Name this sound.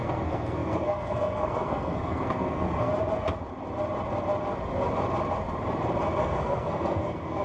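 ATV engine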